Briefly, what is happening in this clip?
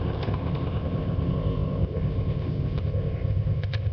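Red Jeep push truck's engine running as it drives slowly along, its pitch rising and falling in steps with throttle and speed, over continuous wind and road rumble.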